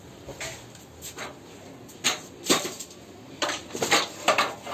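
Irregular knocks and clatter of hard objects being handled, about eight sharp hits, the loudest in the middle and toward the end.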